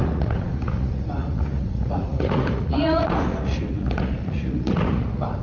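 Two swing dancers' shoes stepping and kicking on a hardwood floor as they dance jig kicks: a run of irregular thuds and taps ringing in a large hall.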